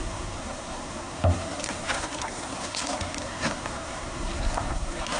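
Water sloshing and splashing beside a small fishing boat as a hooked trout is brought to the landing net, under a low rumble. There is a loud dull knock about one and a half seconds in and a sharp knock near the end.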